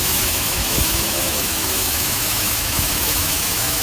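Chicken pieces sizzling on a hot Blackstone steel flat-top griddle, a steady hiss with a faint pop about a second in and another near three seconds.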